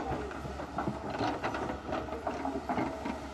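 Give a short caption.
Hydraulic excavator at work: its engine runs with a steady low hum while the bucket scrapes and clatters through soil and stones.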